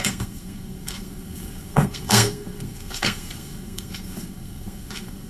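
Four short clicks and knocks of soldering tools being put down and picked up on a workbench, the loudest about halfway, over a faint steady hum.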